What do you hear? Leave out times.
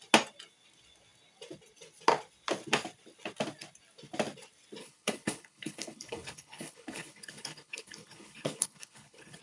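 Wooden spatula stirring wheat flour into boiling water in a stainless steel pot, with irregular knocks and scrapes against the pot's side as the mixture thickens into a stiff paste.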